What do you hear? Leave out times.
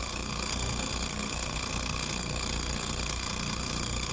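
Loud, steady mechanical running sound with a fast, even rattle low down; it does not change.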